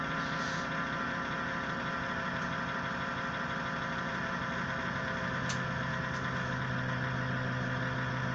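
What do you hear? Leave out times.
Ig-Max 1607 500W PC power supply running: a steady mechanical hum with several whining tones layered over it, the pitches shifting slightly a few times.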